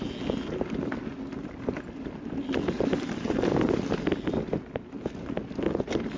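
Wind buffeting the microphone over a low rumble, with many irregular knocks and crunches from travelling along a rough, narrow path.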